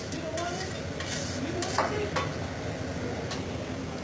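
Metal spatula scraping and tapping on a steel teppanyaki griddle while fried rice sizzles on it, with irregular sharp clinks, the loudest about halfway through.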